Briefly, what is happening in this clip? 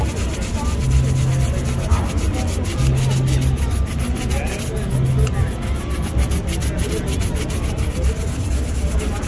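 Shoe-shine brushes rubbing over a black leather shoe in quick, repeated strokes, over a low traffic rumble.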